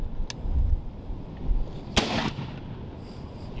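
A single shotgun shot about two seconds in: a sharp report with a short tail of echo.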